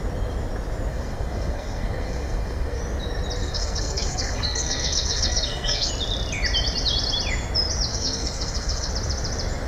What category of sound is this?
Soundscapes > Nature